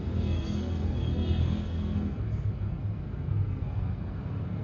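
Steady low rumble of a motor, swelling for a couple of seconds with a faint whine over it, then settling.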